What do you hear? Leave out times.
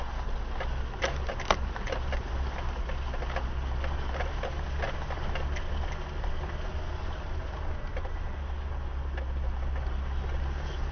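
Suzuki jeep's engine running with a steady low drone as the vehicle crawls along a rough off-road track, heard from inside the cab, with rattles and scattered knocks from the body.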